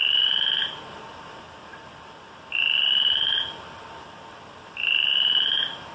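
Frog croaking: three trilled calls of about a second each, rising slightly in pitch, a second and a half or so apart, played through a laptop speaker.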